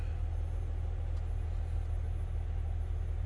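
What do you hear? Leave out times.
Semi truck's diesel engine running at a raised, steady idle during a parked DPF regeneration, a deep even rumble heard from inside the cab.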